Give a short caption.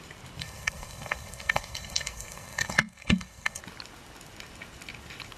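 Underwater crackling of a rocky reef: a steady scatter of faint clicks and pops, heard through a GoPro's waterproof housing.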